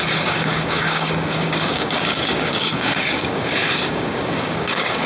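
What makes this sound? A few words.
crinkling foil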